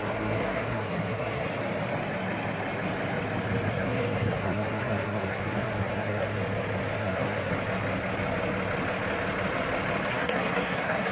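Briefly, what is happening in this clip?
A 1949 GMC pickup's 228 cubic-inch inline-six idling steadily.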